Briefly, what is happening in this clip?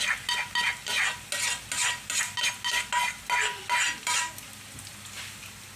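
Spatula scraping and tapping against a non-stick frying pan as egg-coated fried rice is spread and pressed down, with a light sizzle underneath.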